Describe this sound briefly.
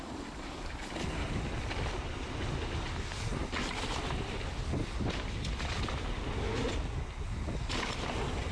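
Wind buffeting the microphone as a mountain bike is ridden fast along a dirt trail, with tyre noise and frequent clatters and knocks from the bike going over bumps.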